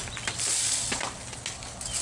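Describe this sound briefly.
Long-handled plastic olive rake combing through an olive tree's branches.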